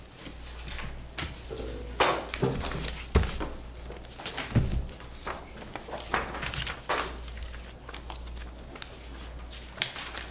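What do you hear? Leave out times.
Paper documents being leafed through and handled at a table: irregular rustles, page flips and light knocks, a few sharper ones standing out, over a steady low hum.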